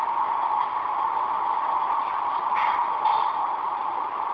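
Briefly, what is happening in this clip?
Steady industrial machinery noise in a meat-processing hall.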